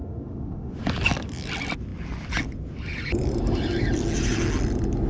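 Spinning reel being cranked to bring in a hooked fish on a bent rod. A few short scraping rustles come first, then a steady mechanical whir from about three seconds in.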